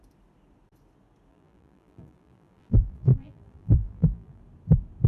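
Heartbeat as heard through a stethoscope: three double thumps (lub-dub), about one a second, starting about halfway in.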